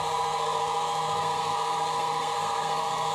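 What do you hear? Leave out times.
Vertical milling machine running steadily, its cutter cutting into a steel workpiece, with a steady whine that holds the same pitch throughout.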